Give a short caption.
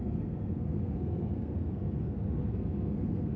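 Cabin noise of an Airbus A320-232 at takeoff thrust, its two IAE V2500 turbofans running as the airliner leaves the runway and climbs out: a loud, steady rush with a low drone and a few faint steady tones.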